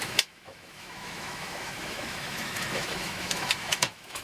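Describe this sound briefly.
Boat engine running with a steady low drone.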